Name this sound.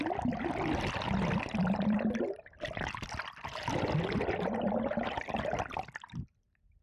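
outboard motor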